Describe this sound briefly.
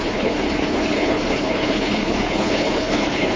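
Excavator diesel engine idling steadily, heard from inside the cab.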